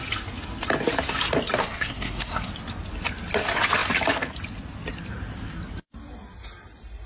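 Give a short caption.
Water poured onto a hot metal tray holding freshly cast gold rings, hissing and sizzling as it quenches the metal.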